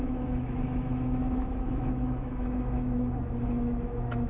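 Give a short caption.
Daihatsu Hijet Climber kei mini truck's small three-cylinder engine running as the truck drives along, heard from inside the cab with road rumble.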